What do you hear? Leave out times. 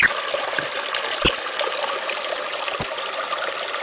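Crackling surface noise: a steady hiss broken by about eight loud, sharp clicks and pops at irregular gaps.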